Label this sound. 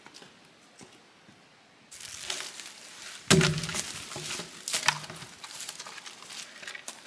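log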